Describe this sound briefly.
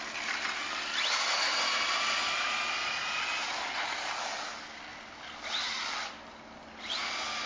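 Traxxas Slash 4x4 Ultimate's brushless electric motor whining as the RC truck is driven, rising and falling in pitch with the throttle.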